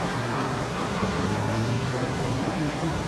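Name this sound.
background hum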